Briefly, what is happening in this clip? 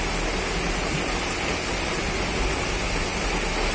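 Steady rain falling, an even hiss with a strong high-pitched edge and no breaks.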